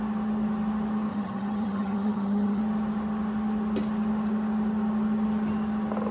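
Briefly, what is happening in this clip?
A steady hum runs under everything.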